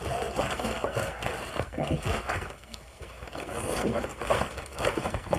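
Crinkling and rustling of a plastic mailer envelope being cut with scissors and pulled open by hand, in an irregular run of short crackles that goes briefly quieter about halfway through.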